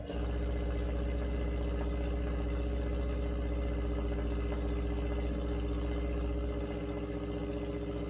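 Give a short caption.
A Subaru STI's EJ25 turbocharged 2.5-litre flat-four starts up and runs steadily, exhausting through an open electric exhaust cutout.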